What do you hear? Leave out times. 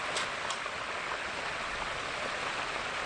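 Hot oil bubbling and sizzling steadily in a propane turkey fryer pot as a whole turkey fries in it.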